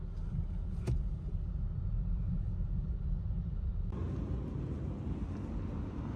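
Chevrolet Camaro running, heard from inside the cabin as a steady low rumble, with a single click about half a second in. About three and a half seconds in, the sound opens out into a wider steady outdoor hiss over the low rumble.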